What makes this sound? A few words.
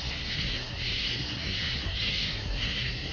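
insect chorus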